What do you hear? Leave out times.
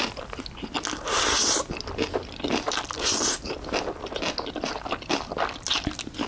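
Close-miked eating of Chapagetti black-bean noodles with spicy napa cabbage kimchi.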